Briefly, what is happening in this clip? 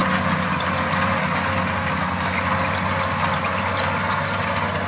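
Case IH tractor's diesel engine running steadily at working revs.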